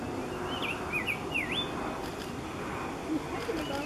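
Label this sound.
grosbeak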